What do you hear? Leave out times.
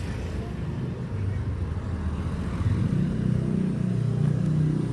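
Street traffic at low speed.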